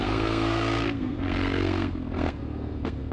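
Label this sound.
motorcycle engine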